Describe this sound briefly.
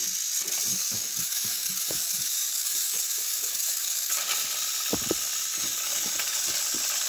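Battery-powered Thomas & Friends toy train motors whirring, with their gears rattling, as the engines run on plastic track.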